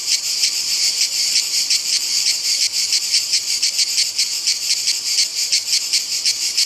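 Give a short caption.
Cicadas singing.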